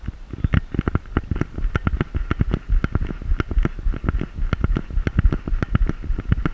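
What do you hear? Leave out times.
Camera harness on a running Pointer jolting with each stride.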